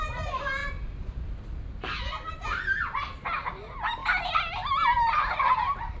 鳳雛公園, Da’an Dist. - Children in playground
Children in playground, Traffic Sound, in the Park
Sony PCM D50+ Soundman OKM II